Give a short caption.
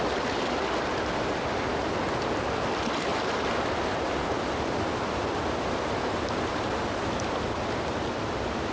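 Gentle lagoon waves lapping at the shore.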